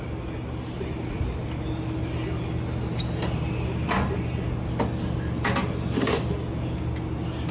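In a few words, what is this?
outdoor grill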